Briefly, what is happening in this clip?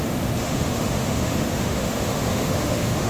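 Water pouring over a full village tank's surplus weir (mattadi) and tumbling down the spillway: a loud, steady rush of falling, churning water.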